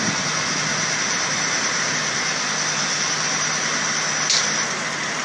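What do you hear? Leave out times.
Heavy wrecker running steadily under load as its boom and winch drag a jackknifed semi-trailer back onto the road.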